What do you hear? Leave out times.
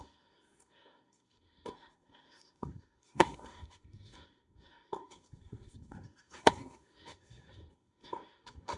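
Tennis rally on a clay court.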